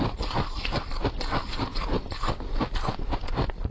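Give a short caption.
Chewing a mouthful of freezer frost close to a clip-on microphone.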